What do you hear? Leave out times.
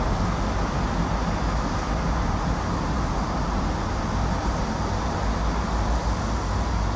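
Steady traffic noise from a busy multi-lane expressway: a continuous wash of car tyres and engines.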